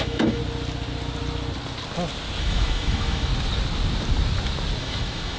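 Jeep Gladiator pickup tailgate latch released by its handle: one sharp click under half a second in, with a few lighter clicks just before it, followed by a low, steady rumble.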